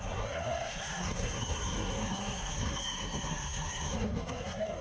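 RC buggy's motor whining as the car drives: the pitch rises as it speeds up just after the start, holds a steady high whine for about three seconds, then drops as it slows near the end, over the rumble of its tyres on pavement.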